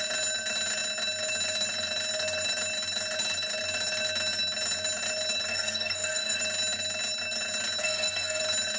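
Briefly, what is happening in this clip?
Electric burglar-alarm bell ringing continuously at a steady level, with no pauses.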